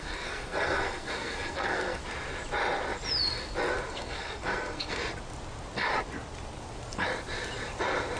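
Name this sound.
breathing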